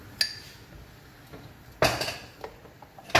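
Wooden spoon knocking and scraping against a small steel pressure cooker pan while salt and ground paste are added to dal: a sharp ringing clink about half a second in, then two louder clatters, one mid-way and one near the end.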